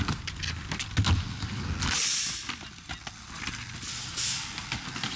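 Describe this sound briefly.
Skateboard wheels rolling over rough concrete with a low rumble, broken by several sharp clacks of the board hitting the ground.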